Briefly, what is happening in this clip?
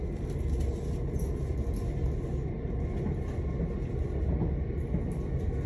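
Steady low rumble of a passenger train running along the track, heard from inside the carriage.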